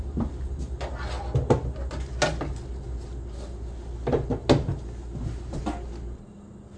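A series of sharp knocks and bumps, a handful spread unevenly, over a steady low hum that stops about six seconds in.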